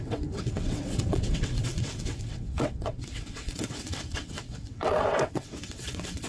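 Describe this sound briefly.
Lidded plastic tubs being handled, wiped with a cloth and set down one after another on a table.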